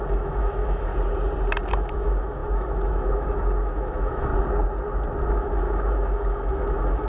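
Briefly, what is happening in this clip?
Steady wind rumble on the microphone of a bicycle-mounted camera, mixed with tyre noise on wet asphalt as the bike rides along.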